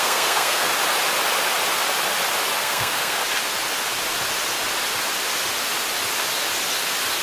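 Small mountain stream rushing over mossy rocks in little cascades: a steady rush of water, slightly quieter from about three and a half seconds in.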